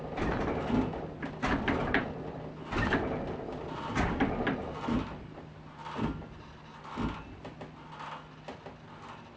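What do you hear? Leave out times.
Peal of three cast-steel church bells tuned C-sharp, E and F-sharp, cast by the Bochumer Verein, dying away.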